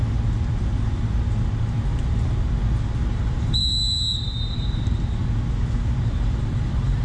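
A referee's whistle blown once about three and a half seconds in, a short high blast that fades quickly, which stops play, over a steady low rumble.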